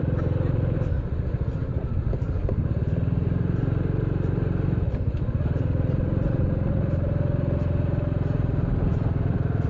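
Motorcycle engine running steadily, its low pulsing note unbroken, with a higher steady tone joining from about halfway.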